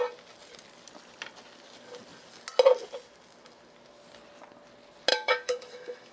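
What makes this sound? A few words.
stir-frying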